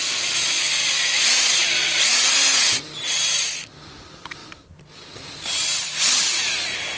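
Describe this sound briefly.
Cordless drill running with its bit pressed into the corroded metal cap on top of a UDSh smoke pot. The drill runs steadily.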